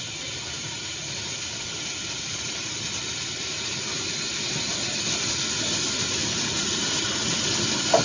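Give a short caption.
2-6-4 Class 4 tank steam locomotive No 80080 approaching with its train, the hiss of steam and the running of engine and carriages growing steadily louder as it nears.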